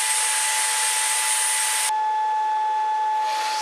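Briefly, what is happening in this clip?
Bench table saw running steadily with a high motor whine. The tones shift abruptly a few times.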